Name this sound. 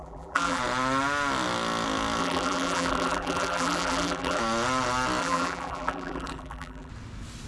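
engine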